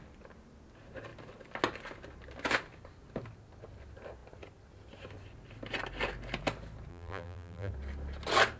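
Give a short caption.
A small knife slitting packing tape while brown wrapping paper is torn and crinkled off a small package: scattered sharp cracks and crunches between stretches of rustling.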